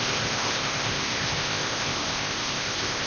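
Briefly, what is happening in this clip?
Steady rush of water from a small garden waterfall splashing into a pond, an even hiss that does not change.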